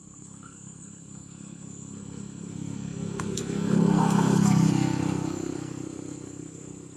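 A motor vehicle passing by: its engine hum builds up, is loudest about four and a half seconds in, then fades away. A couple of sharp clicks come just before the peak.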